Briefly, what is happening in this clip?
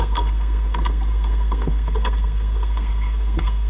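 Scattered light clicks and knocks of seat-belt hardware, the belt's metal-and-plastic upper bracket handled and slid into place on the car's door pillar.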